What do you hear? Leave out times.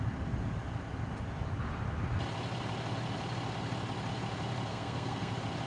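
Emergency vehicles idling at the roadside.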